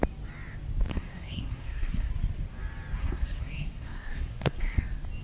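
Crows cawing repeatedly, short calls one after another, over wind rumble on the microphone, with a sharp click early on and a louder one near the end.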